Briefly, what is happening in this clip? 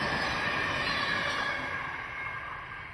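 NSWGR C38-class steam locomotives 3801 and 3830 passing double-headed at speed with their carriages.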